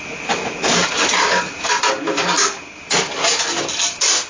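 A screw being driven out and a board being worked loose from a metal computer chassis: a quick run of clicks, scrapes and metal rattles, starting about a second in. A faint steady high whine runs underneath.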